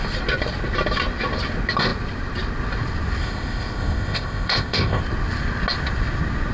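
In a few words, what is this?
wok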